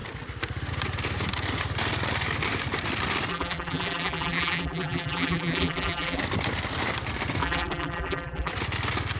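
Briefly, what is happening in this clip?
Small motorcycle engine running while riding along a bumpy dirt track.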